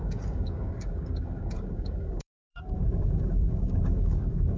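Steady low rumble of engine and tyre noise heard from inside a moving car's cabin. The sound drops out completely for a moment about halfway through, then comes back a little louder.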